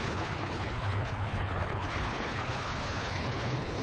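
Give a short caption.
Loud wind rushing and buffeting over the microphone of a skier's camera at speed, over the hiss and scrape of skis on groomed snow.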